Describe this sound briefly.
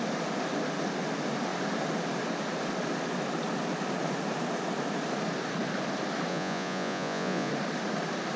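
Steady rush of a fast-flowing mountain river, an even, unbroken sound of running water.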